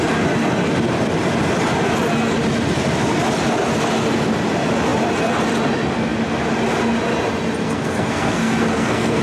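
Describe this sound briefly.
Freight train of covered hopper cars rolling past: a loud, steady rumble of steel wheels on rail with rapid clickety-clack over the rail joints and a steady low hum underneath.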